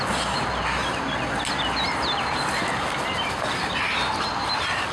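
Outdoor ambience with small birds chirping, soft footsteps of a dog and a person moving over grass, and one sharp click about one and a half seconds in.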